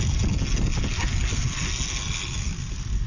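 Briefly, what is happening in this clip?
Motorboat engine running steadily under a dense low rumble of wind and sea noise.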